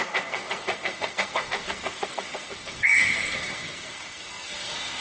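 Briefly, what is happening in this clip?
Two-foot gauge steam locomotive hauling a train.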